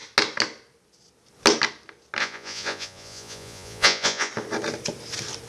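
Trading cards being handled and flipped through: a string of light clicks and rustles, with a brief quiet spell about half a second in.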